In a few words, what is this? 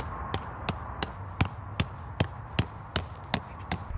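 hammer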